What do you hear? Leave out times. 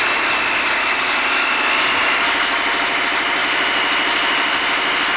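A fire engine's engine running steadily, driving its pump to supply a hose jet.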